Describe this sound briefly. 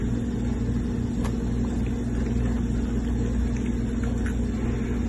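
Steady low machine hum with a couple of faint clicks.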